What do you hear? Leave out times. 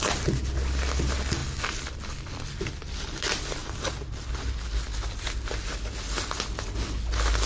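Bubble wrap crinkling and rustling in the hands while the tape and wrap are cut and torn open with a snap-off utility knife, with four sharp snaps or clicks spread through.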